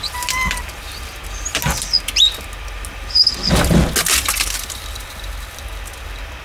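Ice cracking and the roof panels of an Aliner A-frame camper creaking and knocking as the iced-over roof is forced up and breaks free, with the loudest cracks about four seconds in. A low steady hum runs underneath, heard from inside the truck cab.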